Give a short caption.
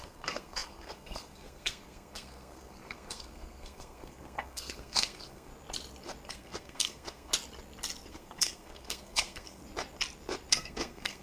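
Close-miked eating: a man chewing with his mouth full, with many sharp crunches and wet mouth clicks.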